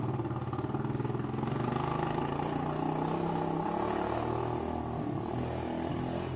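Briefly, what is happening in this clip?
Small ATV engine running and revving as it is ridden around, its pitch rising and falling with the throttle.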